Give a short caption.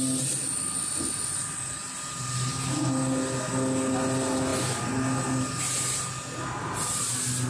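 CNC lathe turning metal cable gland parts.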